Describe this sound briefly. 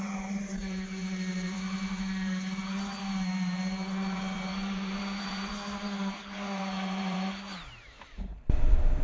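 DeWalt random orbital sander running steadily with an even motor hum while sanding a porcelain enamel surface.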